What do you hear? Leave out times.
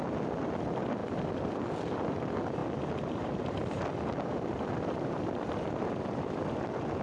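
Motorcycle riding along at steady speed: wind rushing over the microphone blends with the running engine and tyre noise, steady throughout.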